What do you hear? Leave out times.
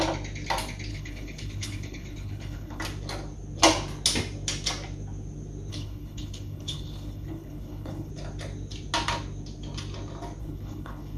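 A hand driver clicking and tapping as Holden 253 V8 sump bolts are spun down by hand: scattered short sharp clicks.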